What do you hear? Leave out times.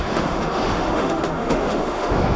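Wind buffeting the microphone of a handlebar-mounted camera on a moving e-bike, over the low rumble of its tyres on a dirt trail, with occasional knocks and rattles from bumps.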